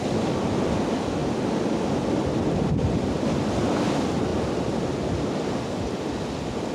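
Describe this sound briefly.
Rough sea surf breaking and washing over coastal rocks: a continuous rushing noise that swells and eases with the waves.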